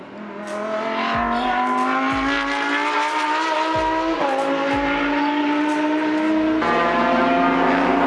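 Race car engines accelerating hard out of a corner, their pitch climbing steadily and dropping sharply at upshifts about halfway through and again about two thirds in. The sound grows louder about half a second in as the pack of cars comes on.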